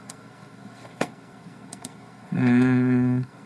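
Scattered computer mouse clicks, a few single clicks a second or so apart. Just past the middle comes a short, steady held hum from a man's voice, under a second long and louder than the clicks.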